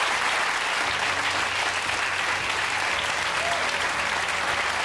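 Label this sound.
audience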